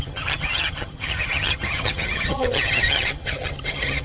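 Baitcasting reel being cranked while a hooked fish is brought in: a steady whirring with many small clicks. About halfway through there is one short rising call.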